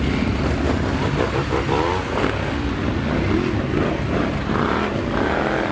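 A continuous stream of motorcycles riding past one after another, many engines rumbling together, with individual bikes revving up and down as they pass.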